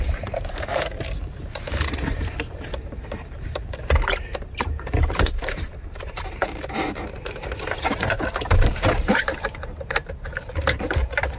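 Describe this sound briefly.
Hands working plastic car-interior trim and plugging in wiring-harness connectors: irregular plastic clicks, taps and rattles throughout.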